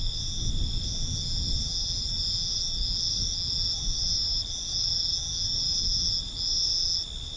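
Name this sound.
insects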